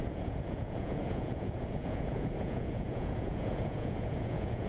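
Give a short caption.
Suzuki GSX1400 inline-four motorcycle cruising at a steady speed, its engine hum mixed with wind rushing over the microphone and tyres on a wet road. The sound is loud and steady, with no change in engine speed.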